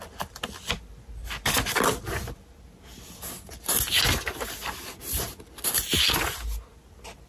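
Pages of a thick book being turned by hand: three papery swishes about two seconds apart.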